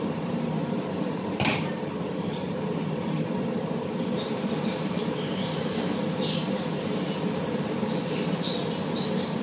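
Steady low hum of a kitchen appliance or fan running, with one sharp knock about one and a half seconds in and light clinks of cookware and the oven door in the second half.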